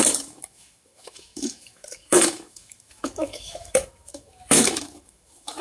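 Plastic water bottles being flipped and knocking down onto a table: four sharp thuds a second or two apart, with lighter knocks between them.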